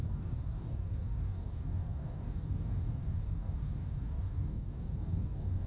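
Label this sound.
insects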